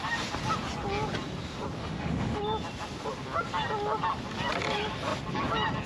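A flock of geese honking, many short calls a second overlapping one another.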